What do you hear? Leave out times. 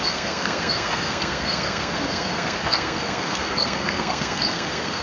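Steady rain falling on the forest leaves, mixed with surf washing on the rocks. An insect keeps up a high-pitched, evenly pulsing call over it.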